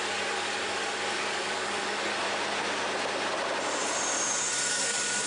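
Steady drone of a C-130 Hercules' four turboprop engines heard inside the cargo hold, with a low hum under a broad hiss. The hiss shifts in tone about three and a half seconds in.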